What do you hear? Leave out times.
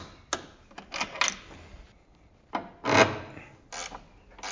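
Hand tools and metal suspension parts knocking, clicking and rubbing in irregular bursts as a new sway bar bushing and bracket are fitted and bolted up.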